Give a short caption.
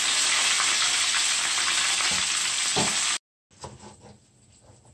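Whole flour-dusted fish frying in hot oil in a frying pan.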